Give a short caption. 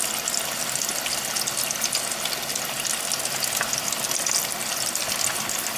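Battered chicken tenders deep-frying in a pot of hot oil: a steady sizzle with fine crackling. The tenders are floating, the sign that they are nearly done.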